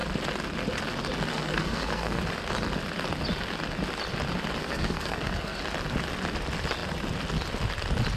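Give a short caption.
Rain pattering on an open umbrella held close over the microphone, an even, dense hiss with a low rumble underneath.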